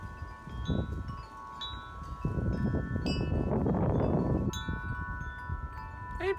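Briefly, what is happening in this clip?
Wind chimes ringing, several long, overlapping tones held throughout.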